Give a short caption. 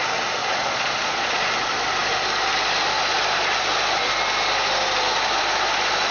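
Steam tank locomotive standing with steam blowing off in a steady hiss.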